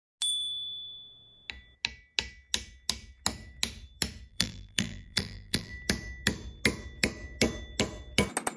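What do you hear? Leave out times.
A hammer drives a wooden wedge into the eye of an axe head to lock the new handle: one blow with a ringing tail.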